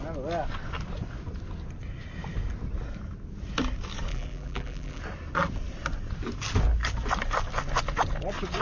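Knife cutting fish into chunks of cut bait on a boat's cutting board: a run of sharp taps and knocks that comes thicker in the second half, over a steady low rumble.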